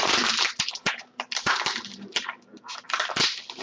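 An empty disposable plastic water bottle being crushed and twisted by hand: loud crackling and crunching of the plastic, densest in the first second, then coming in irregular bursts of pops.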